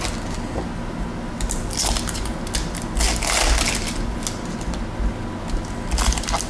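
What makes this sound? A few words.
card pack wrapper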